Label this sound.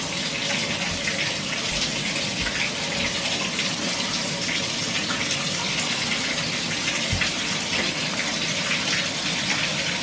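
shower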